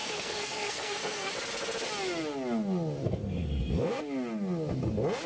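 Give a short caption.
Motorcycle engine running at a steady note.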